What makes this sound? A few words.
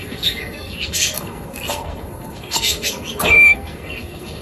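canary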